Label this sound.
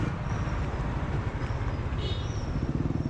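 scooter engine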